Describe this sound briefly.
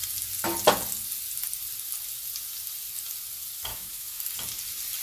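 Chopped garlic sizzling in olive oil in a nonstick frying pan while a spatula stirs and scrapes it.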